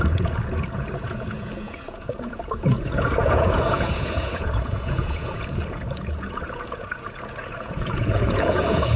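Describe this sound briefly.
Scuba breathing heard underwater.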